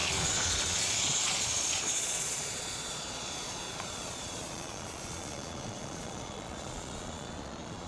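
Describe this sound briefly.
Electric motor and propeller of a small two-channel RC high-wing model airplane whining at full power as it takes off.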